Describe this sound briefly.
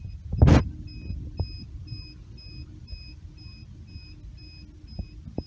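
Close handling noise of hands working a cable and its connector at a telecom equipment rack.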